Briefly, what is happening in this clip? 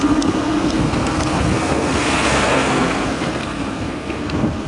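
Wind rushing over the microphone and the tyres of a Carraro Big 827 mountain bike rolling fast down a concrete road, with a steady hum and scattered small ticks and rattles.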